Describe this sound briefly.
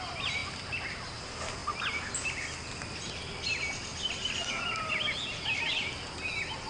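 Many short bird chirps and calls come and go over a steady high hum.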